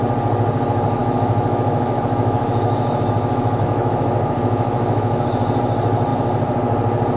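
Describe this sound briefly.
AQUA AQW-GS70H 7.0 kg top-loading washing machine running its spin cycle: a loud steady motor hum with a whine.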